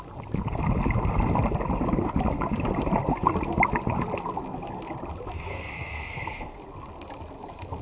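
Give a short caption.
Scuba diver breathing underwater through a regulator.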